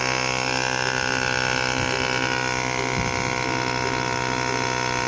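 Portable electric tyre-inflator compressor running steadily with an even hum, pumping air into a car tyre through a hose clipped onto the valve.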